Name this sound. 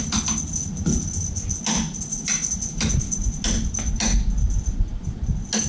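cat play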